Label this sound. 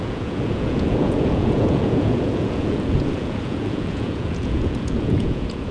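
thunderstorm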